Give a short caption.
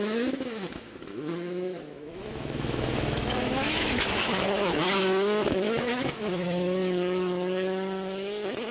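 Flat-out World Rally Cars (a Toyota Yaris WRC and a Hyundai i20 Coupe WRC) passing one after another on a gravel stage. Their turbocharged engines rev hard, rising and falling over and over with gear changes and lifts, while gravel sprays from the tyres.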